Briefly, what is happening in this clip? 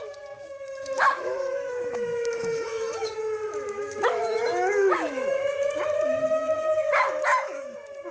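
Outdoor civil defense warning siren sounding in its monthly test, a steady wail that slowly rises and falls in pitch. Dogs howl along with it, gliding up and down beneath the siren, and give several sharp barks.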